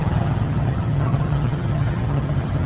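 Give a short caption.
Street traffic noise.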